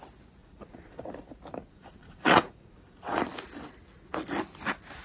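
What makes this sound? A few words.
cat claws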